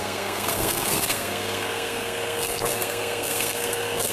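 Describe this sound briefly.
Vacuum cleaner running steadily through a hose wand, its motor humming at an even pitch. Several times, bursts of crackling rattle come as grit and small debris are sucked up the hose.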